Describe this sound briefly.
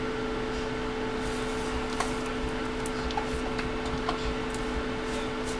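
Steady electrical hum, two even tones held throughout, with a few faint scattered clicks and taps.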